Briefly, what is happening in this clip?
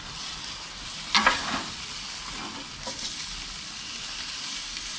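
Chicken kabobs and vegetables sizzling on a hot grill, with a steady hiss. Two short clatters of the tongs come through.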